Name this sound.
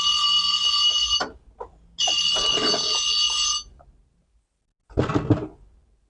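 electric screwdriver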